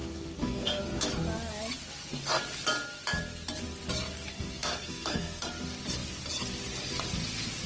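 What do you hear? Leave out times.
Diced bell peppers and onion stir-frying in hot oil in an aluminium wok, sizzling, with a metal ladle scraping and clinking against the wok as the vegetables are turned.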